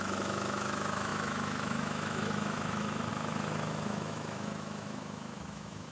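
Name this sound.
outboard motor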